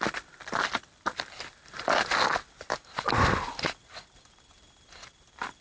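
Footsteps crunching in snow, irregular steps, with two longer, louder crunches in the middle.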